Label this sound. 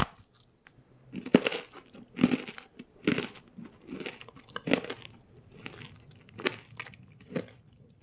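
cookie eating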